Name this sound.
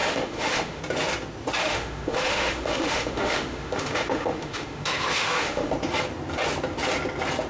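cooking utensil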